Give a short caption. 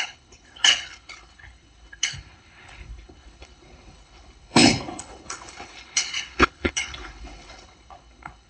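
Metal utensils clinking and scraping against a cooking pot and dishes, a string of irregular knocks and short scrapes.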